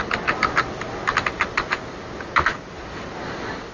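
Computer keyboard typing a search: quick keystrokes in two short runs, then a louder double click about two and a half seconds in.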